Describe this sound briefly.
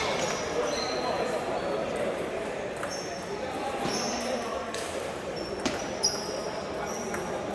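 Table tennis ball clicking off paddles and table during rallies, over the murmur of a crowd in a large, echoing hall.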